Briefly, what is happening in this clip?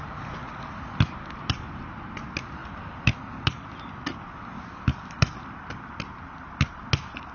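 A Gaelic football being kick-passed back and forth with the instep, alternating feet.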